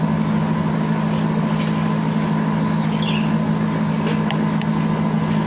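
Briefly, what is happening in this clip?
Steady low mechanical hum.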